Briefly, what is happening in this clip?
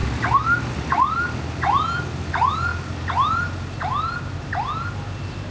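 Street traffic with motorbike and small-truck engines running past.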